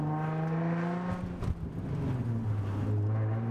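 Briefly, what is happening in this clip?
An Infiniti G35 coupe's 3.5-litre V6 accelerating through the gears, heard from inside the cabin.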